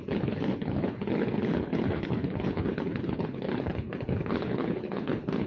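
Fireworks display going off in a dense, continuous barrage of crackles and bangs.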